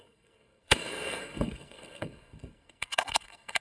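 A single blast from a Browning BPS pump-action shotgun firing 00 buckshot about a second in, its echo dying away over the next second or so. A quick run of sharp clicks follows near the end.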